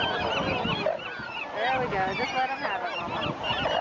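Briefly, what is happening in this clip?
A large flock of gulls calling all at once: a constant din of many overlapping short, high calls. The birds are crowding and squabbling over an elephant seal's fresh afterbirth in a feeding frenzy.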